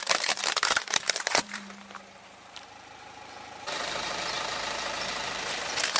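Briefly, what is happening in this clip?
A car's tyre rolling over plastic toys and crushing them.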